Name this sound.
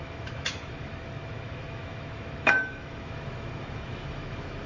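frying egg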